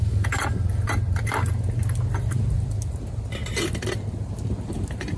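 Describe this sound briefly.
Metal camp cookware clinking and scraping as a pot is handled and lifted by its gripper handle.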